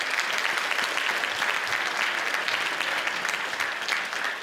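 Audience applauding: many people clapping together in a dense, steady stretch of applause.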